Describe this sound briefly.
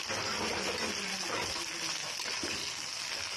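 Crabs sizzling as they fry in oil in a blackened kadai, with a steel spatula scraping and knocking against the pan as they are stirred.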